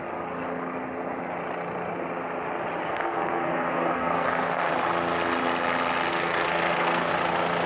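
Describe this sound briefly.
A Bell 407 helicopter, with its four-blade main rotor and Allison 250 turboshaft, approaching and descending to land. The steady rotor and turbine sound grows louder throughout as it comes in close.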